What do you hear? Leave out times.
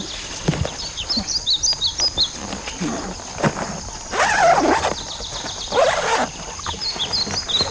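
Forest ambience.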